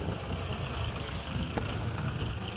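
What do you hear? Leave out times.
Mahindra Yuvo 575 DI tractor's diesel engine running steadily under load as it pulls a fully loaded soil trolley slowly over rough dirt.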